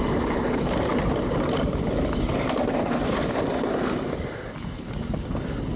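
Mountain bike descending a rough trail at speed: tyres rumbling over dirt, with clattering from the bike and wind noise on the microphone. It eases a little about four and a half seconds in, then picks up again.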